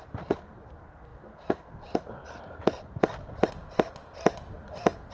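Airsoft gun firing single shots, sharp close cracks: two near the start, then after a short pause a steady run of about two or three shots a second.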